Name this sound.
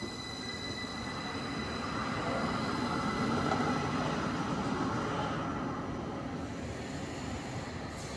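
train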